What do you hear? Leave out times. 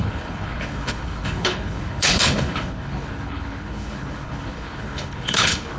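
Metal clicks and clanks of a horse trailer's aluminum stall gates, bars and latches being handled by hand: scattered knocks.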